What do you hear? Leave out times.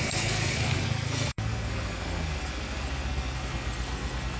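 SUV engine running steadily under load during an off-road recovery.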